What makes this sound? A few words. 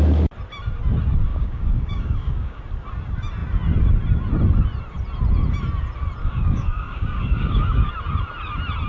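gull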